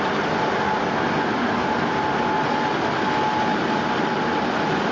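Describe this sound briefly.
Road cold milling machine running steadily as its cutting drum grinds off the asphalt surface and its conveyor loads the cuttings into a dump truck.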